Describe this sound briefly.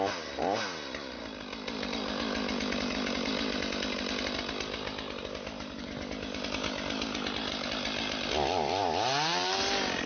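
Stihl 500i fuel-injected two-stroke chainsaw running and bucking a log.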